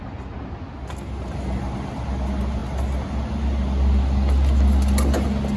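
Fire engine's diesel engine running at idle, a steady low drone that grows louder about one and a half seconds in. A few light knocks about four and a half seconds in come from hose being pulled off the hose bed.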